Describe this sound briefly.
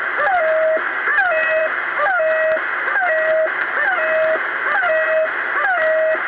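Shortwave channel marker 'The Goose' received in USB on 3243 kHz.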